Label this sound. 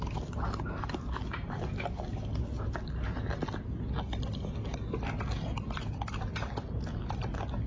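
dog chewing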